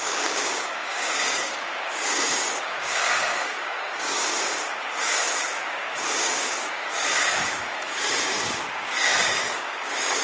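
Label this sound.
footsteps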